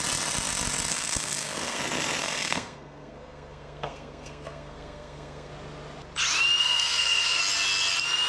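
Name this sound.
welder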